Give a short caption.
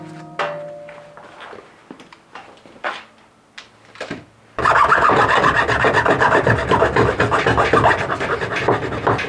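Rapid strokes of a hand scraper on the edge of a boat's hull, lifting off old dried residue.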